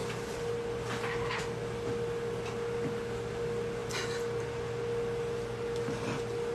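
A steady electrical hum with a constant mid-pitched tone, and a few soft rustles and taps as a puppy is picked up and held.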